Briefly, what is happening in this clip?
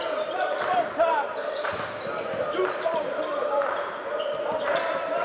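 Indistinct voices of spectators and players echoing in a gymnasium during a basketball game, with a basketball bouncing on the court and other short sharp knocks throughout.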